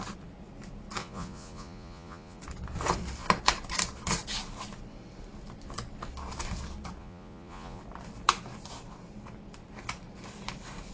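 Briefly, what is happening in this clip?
Paper book pages rustling and tearing as they are pulled free of the binding, with small scissors snipping at the threads in the spine.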